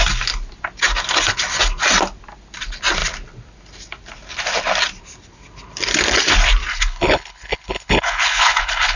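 Plastic zip-lock bag crinkling and rustling as it is handled, in several short spells with pauses between.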